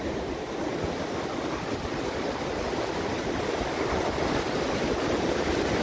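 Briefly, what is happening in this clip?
Steady rushing wind buffeting the microphone.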